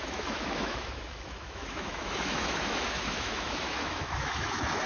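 Small sea waves breaking and washing over a shallow shore, a steady rushing that grows louder about halfway through.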